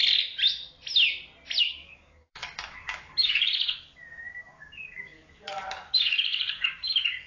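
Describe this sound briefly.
Male white-rumped shama singing loudly.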